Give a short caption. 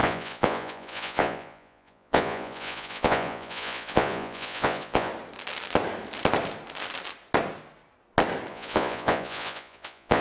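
Weco Ipanema firework cake firing in volleys.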